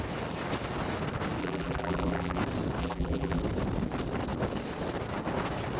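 Wind blowing across the microphone: a steady rushing noise with irregular gusty buffets.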